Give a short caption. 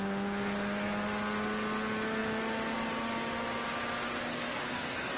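Turbocharged 13B twin-rotor engine of a Mazda RX7 FC3S heard from inside the cabin under hard acceleration on track. The note climbs slowly in pitch and drops sharply several times as the gears change.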